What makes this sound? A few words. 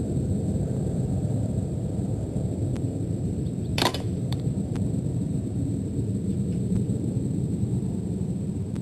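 air rifle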